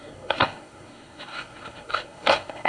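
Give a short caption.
Plastic toy figure and playset being handled on a wooden surface: a handful of light taps and clicks.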